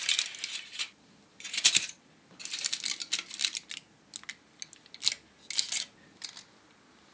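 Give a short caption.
Aluminium-foil baking cups crinkling and crackling as they are handled and opened out by hand, in repeated bouts with short pauses.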